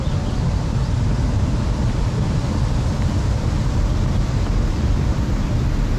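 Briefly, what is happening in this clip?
Steady outdoor ambient noise, an even rushing hiss with a fluttering low rumble underneath and no distinct events.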